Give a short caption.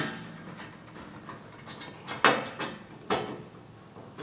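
A few faint clicks and taps of hand tools on the table's bracket as a nylock nut is fitted onto the bolt. An allen key holds the bolt and a nut driver turns the nut.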